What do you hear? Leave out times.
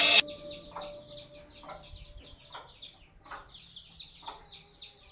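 A mother hen with a brood of chicks.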